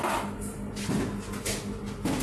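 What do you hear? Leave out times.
LG microwave oven running on heat with a steady low hum, its turntable motor not turning, with a few sharp knocks.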